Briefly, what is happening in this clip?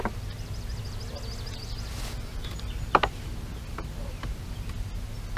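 A few separate sharp clicks and knocks.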